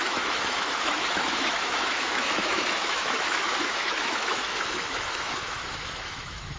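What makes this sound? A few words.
water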